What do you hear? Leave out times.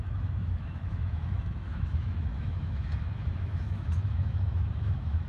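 Double-stack container train rolling past: a steady low rumble of steel wheels on the rails under the loaded well cars, slowly growing a little louder, with a few sharp clicks.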